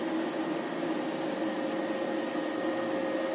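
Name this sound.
arc welder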